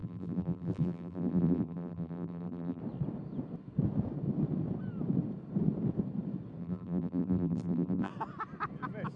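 Wind buffeting the microphone, a gusty low rumble that rises and falls. Near the end a voice comes in.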